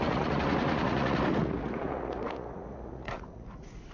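Rapid machine-gun fire, a dense rattle that is loudest at first and fades away over about three seconds, with a few isolated cracks near the end.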